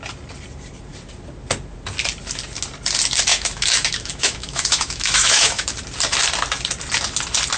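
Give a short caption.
Hockey trading cards being handled and flipped through by hand, cards sliding and flicking against each other. There are two longer stretches of rustling, with scattered sharp clicks between them.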